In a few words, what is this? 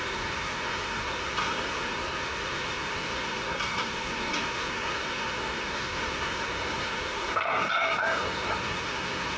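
barbell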